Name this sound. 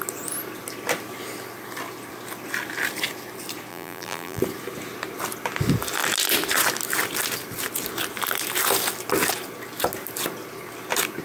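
slime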